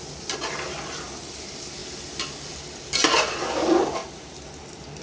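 Metal spatula stirring fried bitter gourd into hot, oily masala in a metal pot, over a steady frying sizzle. It gets louder for about a second, about three seconds in.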